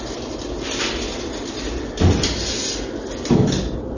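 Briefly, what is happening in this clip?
The steel convertible top rack of a 1959–60 Chevrolet Impala being moved by hand, its riveted pivots working freely.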